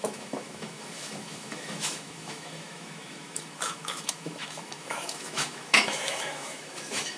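Close-up eating and drinking sounds: scattered small clicks and mouth noises of chewing, and sips from a metal cup, with one louder, brief noise about five and a half seconds in.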